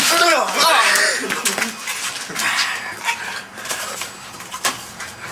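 A man groaning in pain from pepper spray in his eyes, a drawn-out voiced moan in the first second or so, then breathing hard and wheezing. A few sharp clicks come through, one near the end.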